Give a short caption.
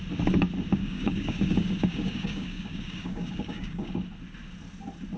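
Fire engine driving, heard from its roof.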